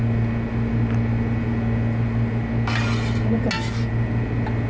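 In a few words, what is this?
spoon and pot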